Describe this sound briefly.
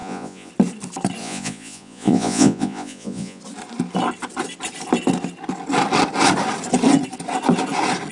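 A kitten scrambling inside cardboard boxes.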